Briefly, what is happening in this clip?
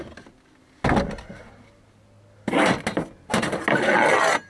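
Gear being pulled out of the back of a van and set down: rustling and scraping of objects.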